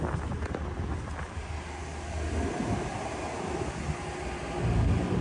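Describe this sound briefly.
Steady low drone of running diesel engines, with a few light knocks.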